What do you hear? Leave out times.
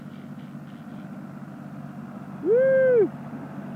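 John Deere 4310 compact tractor's diesel engine running steadily as the tractor drives past.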